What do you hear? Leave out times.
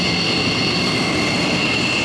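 F-15 fighter jets' twin turbofan engines running at taxi power.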